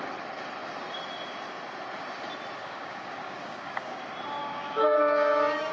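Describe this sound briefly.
Indian Railways locomotive horn sounding over a steady running noise.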